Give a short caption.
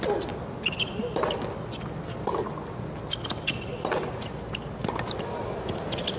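Tennis ball being struck back and forth by rackets in a baseline rally on a hard court.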